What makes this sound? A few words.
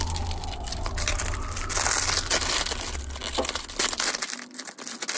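siren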